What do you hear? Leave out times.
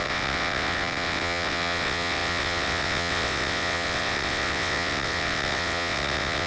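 Steady, unchanging mechanical drone like an idling engine.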